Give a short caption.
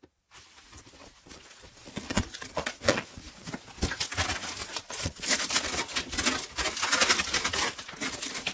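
Plaster and rotted wood being pulled by hand out of a wall, crumbling and dropping in irregular knocks and crackles.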